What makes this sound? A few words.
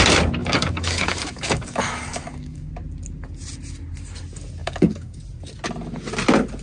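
food packaging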